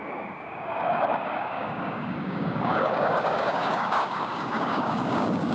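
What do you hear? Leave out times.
Sukhoi Su-27 fighter's twin AL-31F turbofan jet engines in a display flight.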